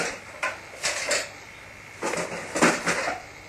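Dishes and cutlery clattering at a kitchen sink, an irregular string of short knocks and clinks.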